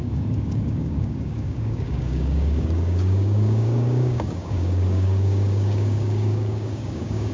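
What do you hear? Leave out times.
Car engine and road noise while driving.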